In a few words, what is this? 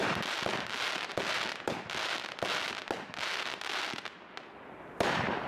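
fireworks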